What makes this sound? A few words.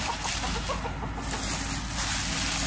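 chicken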